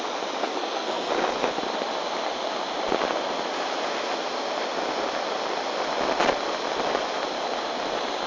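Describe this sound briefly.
A river in flood rushing past in a steady, heavy noise of churning water, with a few sharp knocks through it.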